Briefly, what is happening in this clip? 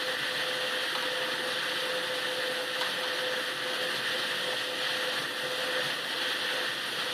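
Steady drone of a sorghum processing line's machinery running, with a steady hum and scattered light ticks.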